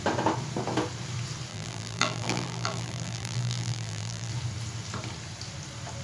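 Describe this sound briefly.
Chopped onion, garlic and green chillies sizzling in hot oil in a kadai, frying until the onion turns pink. A wooden spatula stirs them, scraping and knocking against the pan several times.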